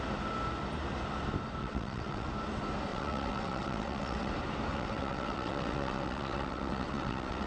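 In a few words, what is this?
construction machinery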